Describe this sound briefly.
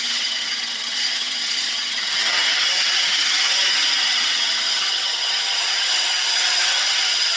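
Motorcycle engine running as the bike rides slowly, picked up by a helmet-mounted camera along with a steady mechanical rattle.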